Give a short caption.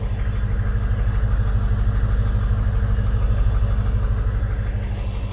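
AM General 6.5-litre V8 diesel in an M998 Humvee idling steadily.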